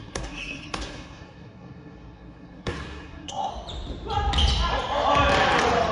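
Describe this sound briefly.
Soft volleyball being hit and bouncing in a gym hall.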